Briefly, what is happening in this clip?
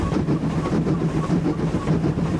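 LB&SCR E4 class 0-6-2 tank locomotive working its train, its exhaust beats coming fast and even, with the coach wheels clattering along the rails; heard from an open front window of the leading coach.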